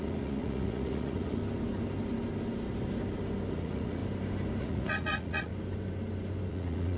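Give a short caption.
Old Mercedes-Benz truck's diesel engine running steadily at cruising speed, heard from inside the cab.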